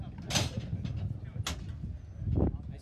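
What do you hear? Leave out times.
Ball hockey play.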